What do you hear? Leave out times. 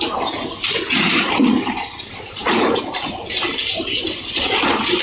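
Steady hiss with faint rustling, as Bible pages are turned at a lectern.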